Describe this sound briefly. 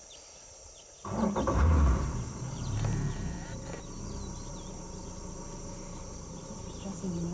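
Steady insect chorus, broken by a few louder, low rough sounds.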